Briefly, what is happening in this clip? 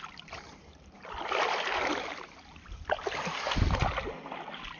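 Pond water sloshing, gurgling and splashing against a body-worn GoPro as it wades at chest depth, mixed with the wearer's breathing.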